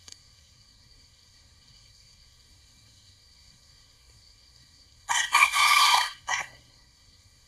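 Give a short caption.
Red junglefowl crowing.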